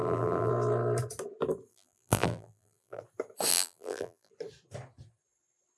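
Vacuum pump running with a steady low drone, cut off abruptly about a second in. Then a string of knocks and clicks as the vessel's lid fitting and hose are handled, the loudest a little after two seconds in, with a brief hiss just before four seconds.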